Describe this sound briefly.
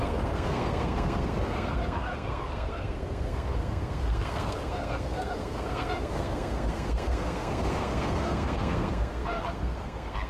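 A flock of greater flamingos calling in flight: many goose-like honks overlapping throughout.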